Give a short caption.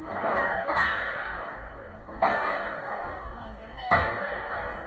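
Spectators at a baseball game cheering and shouting in three swells.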